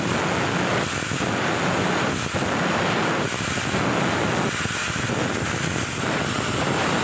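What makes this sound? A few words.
angle grinder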